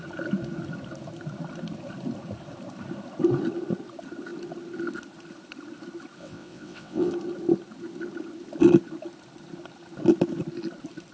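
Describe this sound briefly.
Muffled underwater sound picked up by a camera held under the water: a faint steady hum with water swishing and a few irregular dull knocks.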